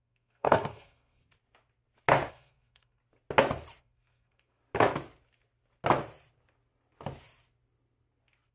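Six heavy thunks at irregular intervals of about a second, each fading over about half a second, over a faint low steady hum.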